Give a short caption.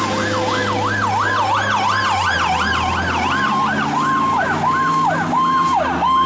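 Fire trucks responding with sirens.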